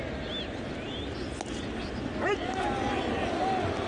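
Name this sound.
catcher's mitt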